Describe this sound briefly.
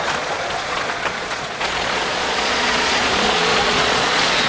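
Steady hiss of rain falling on a wet city street, with a few faint ticks now and then.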